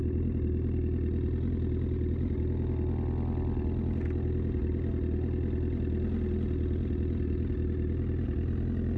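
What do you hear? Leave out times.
Motorcycle engine idling steadily.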